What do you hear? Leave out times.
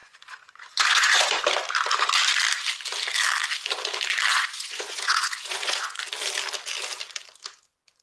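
Dry carved soap curls crushed and crumbled between the fingers: crisp crackling and crunching as the brittle strips snap into flakes.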